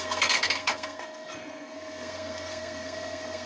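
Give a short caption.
Stick welding arc from a Forney 100ST welder crackling as 3/32-inch 6013 rods run at 75 amps on 1/8-inch steel plate.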